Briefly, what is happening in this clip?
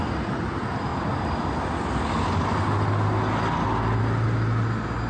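City street traffic: cars and buses running past steadily.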